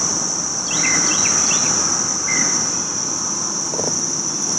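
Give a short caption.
Steady high-pitched chorus of insects, crickets or katydids, droning without a break. Short clusters of bird chirps come in several times over it.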